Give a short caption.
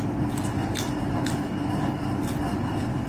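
Crisp crunches and snaps of raw vegetables being eaten and torn apart by hand, about five sharp crackles at uneven intervals.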